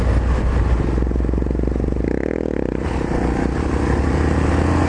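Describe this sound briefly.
Yamaha XT660Z Ténéré's single-cylinder four-stroke engine running under way.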